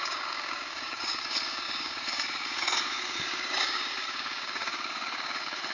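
Dirt bike engines idling with a rapid, even putter, and a few light clicks about two and a half and three and a half seconds in.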